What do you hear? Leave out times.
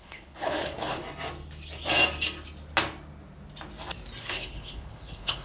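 Irregular metallic clicks, knocks and scrapes as an old Primus kerosene stove's tank is handled and the fitting on its side is worked loose by hand and with a thin metal tool.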